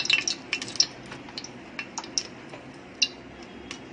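Cooking oil being poured into a pot, with quick sharp ticks and crackles, many in the first second or so, then a few scattered ones.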